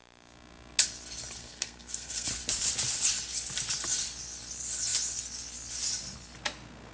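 Steel tape measure being pulled out and handled: a sharp click about half a second in, then a run of irregular rattling clicks and scraping, and another sharp click near the end.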